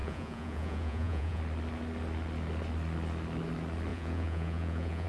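Class 108 diesel multiple unit's underfloor diesel engines working hard under power (thrash), heard from an open carriage window. The engines give a loud, steady, deep throb of nearly constant pitch over a rushing of running noise.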